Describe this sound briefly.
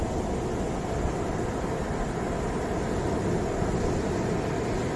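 Ocean surf breaking and washing up a sandy beach: a steady, deep wash of noise.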